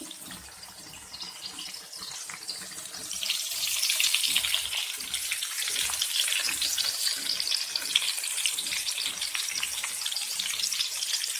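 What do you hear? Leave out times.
Snakehead fish steaks frying in hot mustard oil in a wok.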